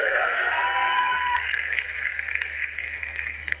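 Audience laughing and applauding, dying away near the end.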